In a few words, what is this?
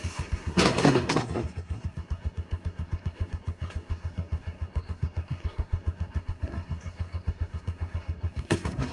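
ATV engine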